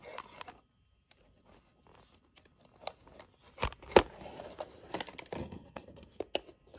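Handling noise: scattered clicks, knocks and rustles from hands and a handheld camera moving over a plastic LEGO build, with two sharp knocks about four seconds in.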